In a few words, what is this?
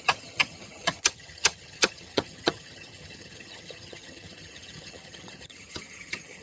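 tool strikes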